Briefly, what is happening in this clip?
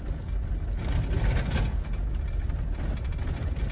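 Jeep Rubicon driving on a gravel road, heard from inside the cab.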